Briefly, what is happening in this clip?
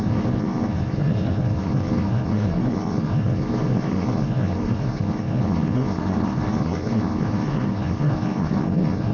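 Steady cabin noise inside an Embraer ERJ-145 regional jet on final approach: its rear-mounted Rolls-Royce AE3007 turbofans and the rushing air make a loud, even low rumble with a faint high whine.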